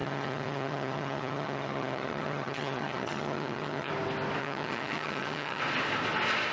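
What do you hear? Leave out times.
Demolition excavator (Volvo EC 360 long-front) diesel engine running under hydraulic load while its shear breaks concrete.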